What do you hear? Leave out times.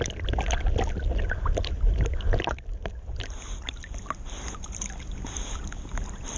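Water sloshing and splashing close around a camera strapped to a swimming dog's back, with a dense patter of small splashes as he paddles.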